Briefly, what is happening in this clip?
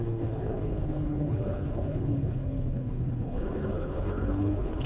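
Ferrari F12berlinetta's naturally aspirated 6.3-litre V12 pulling hard from inside the cabin, its pitch climbing under acceleration and dropping at each gear change, several times over. A few sharp ticks cut through now and then.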